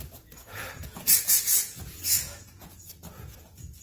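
Sharp hissed exhalations by a person, three in quick succession and a fourth about half a second later, the breathing-out that goes with each strike of a jab, jab, cross, side kick combination.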